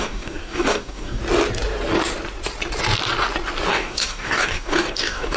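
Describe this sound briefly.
Shaved ice coated in milk powder being bitten and chewed close to the microphone: a dense, irregular run of crisp crunches.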